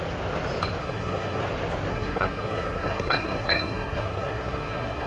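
A few light metallic clinks of metal parts and tools at the timing sprocket on the front of a bare LS 6.0 V8 block. The two loudest clinks come close together in the middle. A steady low hum sits underneath.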